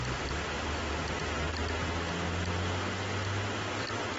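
Newborn kittens suckling at their mother: faint, irregular high clicks, several a second, over a low hum.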